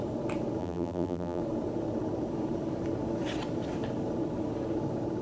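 Steady hum of a room air conditioner running, with a few faint short ticks over it.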